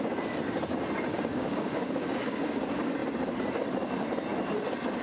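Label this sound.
freight train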